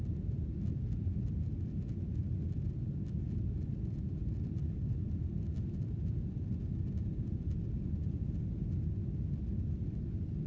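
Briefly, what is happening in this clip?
Passenger aircraft cabin noise: the steady low drone of engines and airflow heard inside the cabin in flight.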